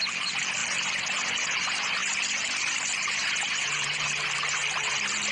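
Steady rushing of flowing water, with a few brief bird chirps at the start. A faint low hum comes in during the second half.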